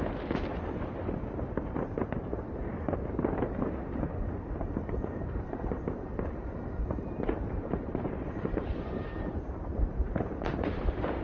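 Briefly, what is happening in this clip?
New Year's Eve fireworks and firecrackers going off all over a city, heard from far off: a dense, unbroken crackle of many small bangs, with a handful of louder, sharper bangs standing out.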